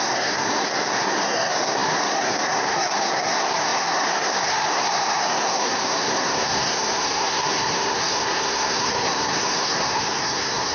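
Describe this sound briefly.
Twin Rolls-Royce Trent 1000 turbofans of a Boeing 787 Dreamliner running at taxi power.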